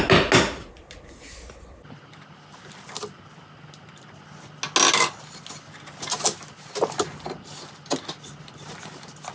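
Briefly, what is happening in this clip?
Hand plane shaving the edge of a thin board: a run of short, quick strokes.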